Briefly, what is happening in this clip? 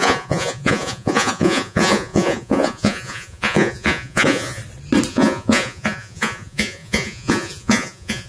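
Basbousa batter being scraped out of a white mixing bowl into a glass baking dish.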